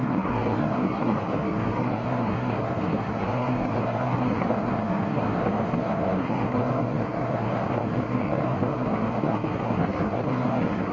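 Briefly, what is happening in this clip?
Ilyushin Il-14's right engine, a Shvetsov ASh-82T fourteen-cylinder twin-row radial, running steadily on the ground with its propeller turning: a ground run-up to check the engine after an oil cooler replacement.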